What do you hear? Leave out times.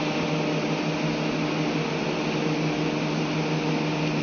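Steady machine hum from a motor running without change: one strong low tone with fainter overtones above it and a constant hiss.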